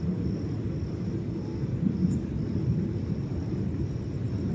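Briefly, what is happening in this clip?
Low rumble of an express train's coach running as it pulls out of a station, slowly growing louder as it gathers speed.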